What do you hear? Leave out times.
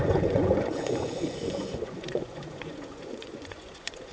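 Scuba regulator breathing underwater: four gurgling bursts of exhaled bubbles, with short high hisses of inhaled air between them.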